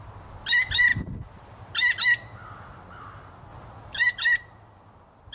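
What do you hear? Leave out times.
A sequence of different animal calls. First come several long, drawn-out pitched calls. After a short silence there are brief high whistled notes.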